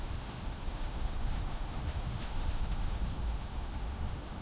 lotus pond, ueno, tokyo - winds through lotus leaves